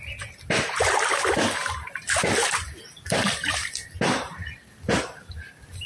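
Pond water splashing and sloshing: a longer stretch of splashing, then short splashes about once a second.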